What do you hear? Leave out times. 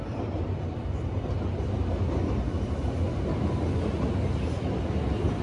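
Seoul subway Line 1 train running on its rails: a steady rumble that grows a little louder.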